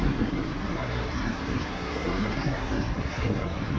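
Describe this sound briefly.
Wind buffeting an action camera's microphone during a walk: an uneven low rumble throughout, with a faint steady hum underneath.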